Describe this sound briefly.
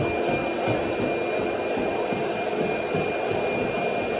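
Shop vacuum running steadily with a whine, sucking debris off a bare subfloor, with irregular knocks and clatter of debris and a floor tool throughout.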